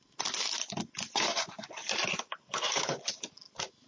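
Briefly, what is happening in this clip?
Plastic shrink wrap on a cardboard trading-card box being slit with a knife and torn off.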